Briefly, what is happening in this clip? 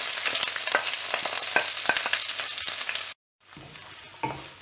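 Chopped onions frying in hot oil in a kadai, a loud steady sizzle with frequent sharp crackles.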